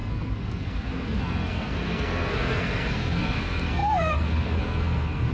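Steady low hum of road traffic that swells to a broad rush in the middle, with one short falling squeak about four seconds in.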